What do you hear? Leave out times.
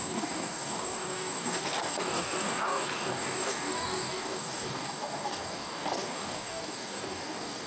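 Steady high-pitched insect drone, with a few scattered rustles and clicks.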